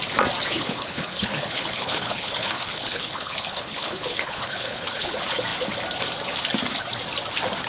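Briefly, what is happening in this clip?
Water running in a steady stream, trickling and splashing, with a few light knocks.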